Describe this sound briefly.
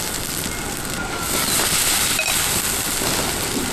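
A whole goat roasting on a bamboo spit over an open wood fire, sizzling steadily.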